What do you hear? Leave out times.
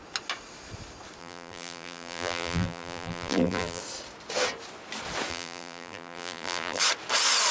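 Hand work on a bare engine front: scattered scrapes, rubs and clicks of a pick, rag and drill bit against the cast-iron block around a sheared bolt hole.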